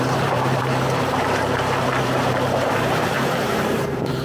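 Van driving on a gravel road: the engine runs with a steady drone while the tyres crunch over loose stones, with many small clicks of gravel through it.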